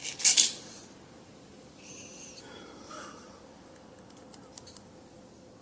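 A couple of short, light clicks about half a second in, then fainter clicks and handling noise from the opened metal telescope mount being handled, over quiet room tone.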